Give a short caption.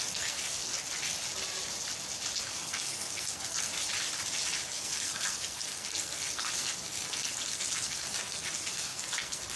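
Heavy rain falling steadily, a dense hiss full of sharp drop splashes, with rainwater pouring from a roof spout onto hard ground.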